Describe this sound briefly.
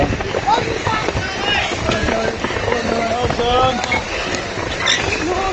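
Runners' footsteps thudding across a wooden footbridge in quick, uneven succession, with indistinct voices calling throughout.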